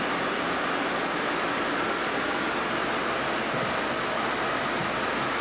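Steady rushing noise, typical of an aquarium filter running beside the water. Right at the end a splash begins as a cat drops into the water-filled tank.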